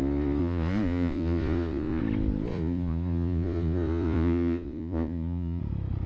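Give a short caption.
Dirt bike engine being ridden hard, its pitch rising and falling over and over as the throttle is opened and shut, with knocks and rattles from the bike over rough, rocky ground.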